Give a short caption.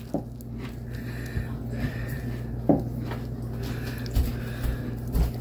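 A steady low hum with faint voices in the background. A plastic bag of white icing is squeezed by hand, with a few brief soft taps and rustles.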